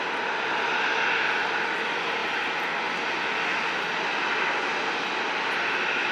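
Jet airliner's engines, a steady loud rushing noise that swells slightly about a second in.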